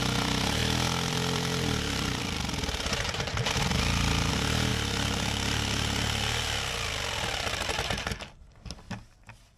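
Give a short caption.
Makita corded jigsaw with a fine-toothed metal blade running while plunge-cutting into plywood, the tilted blade lowered gradually until it bites through to make a starting hole without a drill.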